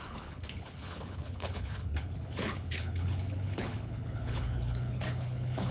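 Firm baked buns knocking and clicking against one another and the grill bars as they are set in a row over a charcoal fire, over a steady low mechanical hum.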